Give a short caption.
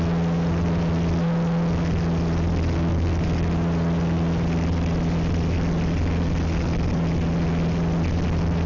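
Light aircraft's piston engine and propeller running at a steady loud drone in flight.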